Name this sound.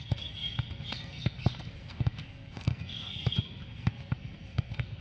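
knocking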